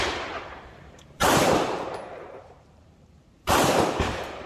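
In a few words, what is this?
pistol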